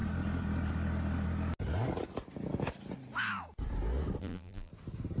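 Twin-turbocharged V10 supercar engines in a run of short clips: a loud, steady, deep idle that cuts off abruptly, then engine revs rising and dropping back, with a short high whine that rises and falls near the middle.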